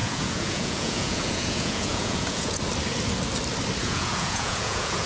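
Steady rushing roar of a 40 m waterfall close by, with two faint clicks near the start and about halfway.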